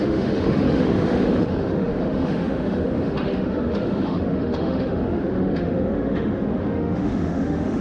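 Loud, steady roar of a restaurant kitchen, typical of a gas wok burner and range hood running, with a few light clinks of utensils in the middle; it cuts off abruptly near the end.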